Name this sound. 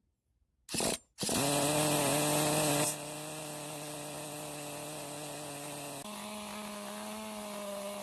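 nitro RC engine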